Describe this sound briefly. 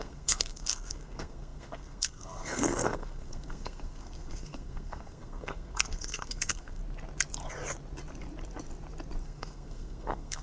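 Close-miked eating: biting and chewing with many short wet mouth clicks, and several longer slurps of hot-and-sour glass noodles sucked up from chili broth.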